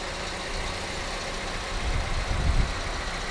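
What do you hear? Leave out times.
A Toyota Avanza's four-cylinder petrol engine idling steadily, heard from the open engine bay. The idle is smooth.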